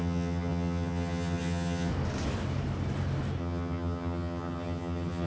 Soundscapes > Urban
Getting off the Bus and into the City(ST)
Recorded with Zoom H6studio XY built-in microphones.